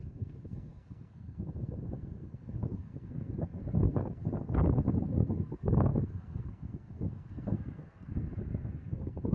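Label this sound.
wind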